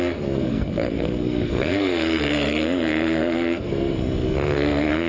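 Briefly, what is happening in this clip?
Pit bike engine heard from the rider's helmet, revving up and dropping back again and again through the gears and corners.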